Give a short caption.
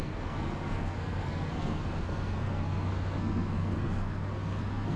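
Pickup truck driving, heard from inside the cab: a steady low engine hum over a constant rush of road noise.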